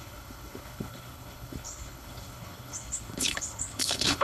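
Duct tape being pulled off the roll and torn: a quick run of loud, crackly rips near the end, after a few seconds of faint handling ticks.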